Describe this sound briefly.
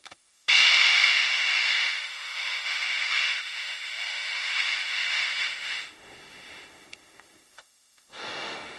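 A woman breathing through an MBU-12 oxygen mask.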